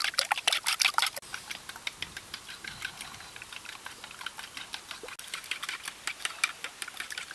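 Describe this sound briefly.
Eggs being beaten in a clay bowl.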